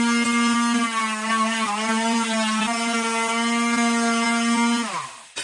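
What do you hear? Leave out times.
Small handheld electric sander running steadily against a metal bracket to smooth its edges.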